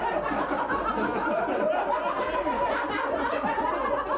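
Live audience laughing at a joke-teller's punchline: many voices laughing together without a break.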